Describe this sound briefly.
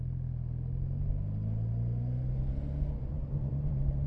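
Sport motorcycle engine running at low speed in slow traffic.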